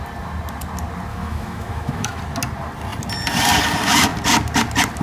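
Hand handling of screws and a cordless drill between drivings, with no motor running: a short rattle about three and a half seconds in, then a few sharp clicks as a screw is fitted onto the drill's bit, over a faint low hum.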